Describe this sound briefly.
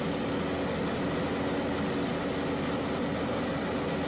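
A 4YL-5 combine harvester running steadily while its unloading auger pours grain into a trailer. A constant machine noise with a steady high whine over it.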